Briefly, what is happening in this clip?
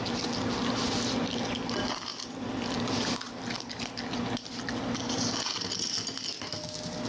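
A raccoon's claws clicking and scratching on a hard kitchen floor and knocking at a plastic bowl close to the microphone: light, irregular clattering over a steady low hum.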